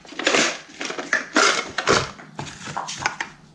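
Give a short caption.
Irregular plastic clicks, clacks and knocks as a Coffee Cannon Pod Pistol, a gun-shaped plastic K-Cup pod dispenser, is handled: its parts worked, its magazine taken out and K-Cup pods set down on a wooden counter.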